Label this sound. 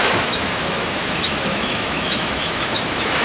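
bird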